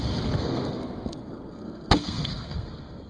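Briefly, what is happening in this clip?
Aerial firework shells launching from mortar racks at close range and bursting overhead: a dense run of bangs and crackle.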